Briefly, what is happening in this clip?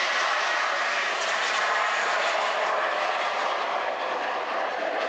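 Airbus A320-family airliner's twin jet engines at takeoff power as it lifts off and climbs away.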